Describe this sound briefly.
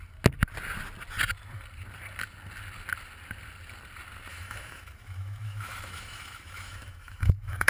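Skis sliding and scraping over packed snow, with wind rumbling on the microphone of a pole-mounted action camera.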